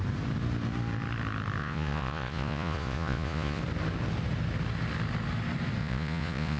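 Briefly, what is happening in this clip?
Many youth racing ATV (quad) engines running together, revving hard as the pack launches and races away.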